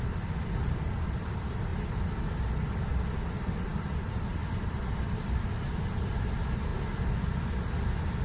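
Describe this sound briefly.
Steady low drone of a semi-truck's diesel engine heard from inside the cab, with the hiss of its tyres on wet asphalt, unchanging throughout.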